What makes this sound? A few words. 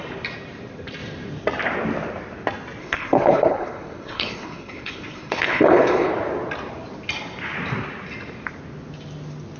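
billiard balls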